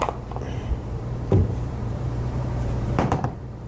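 A few sharp knocks as a metal grater is handled and set down on a table, over a steady low hum.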